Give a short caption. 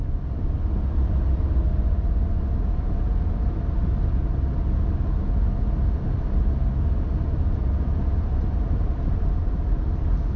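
A car driving along a city street: a steady low rumble of engine and road noise.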